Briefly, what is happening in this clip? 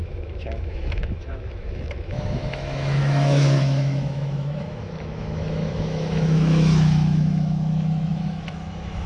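Wind buffeting the microphone of a bicycle-mounted camera on a moving road bike: a low rumble that surges in gusts, with scattered small clicks.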